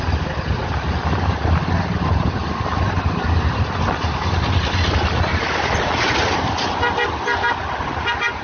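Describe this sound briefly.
Road traffic rumbling past with vehicle horns honking now and then.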